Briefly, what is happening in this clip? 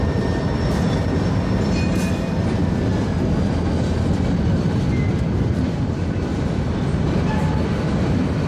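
Freight train passing: the low, steady rumble of diesel locomotives and the wheels of empty covered hopper cars rolling over the rails. Faint high whining tones slowly rise and fall above it.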